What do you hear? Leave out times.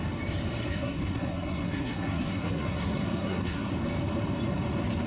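Freight wagons rolling slowly with clickety-clack over the rail joints as a shunting consist passes.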